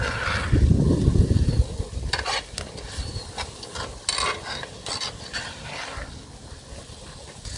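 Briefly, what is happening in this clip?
Metal spatula stirring and scraping a frying pan of curry over a wood fire.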